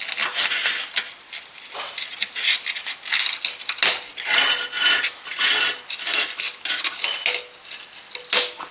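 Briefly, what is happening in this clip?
Soft refractory kiln brick scraping and crumbling as drilled-out cores are pried loose with a small metal tool, with a few sharp snaps as cores break off.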